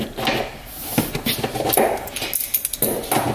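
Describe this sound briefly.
AN hose-end socket being twisted onto braided hose while pressed against a wooden workbench: irregular scraping and small metallic clinks as it starts onto the hose.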